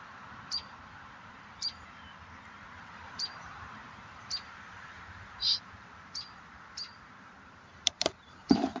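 Short, high bird chirps, single notes about once a second, over faint hiss. Near the end, two sharp clicks and a brief rustle.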